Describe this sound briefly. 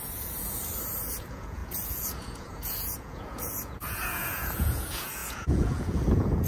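Aerosol spray-paint can hissing as it is sprayed on a concrete wall, in long strokes broken by short pauses where the nozzle is released.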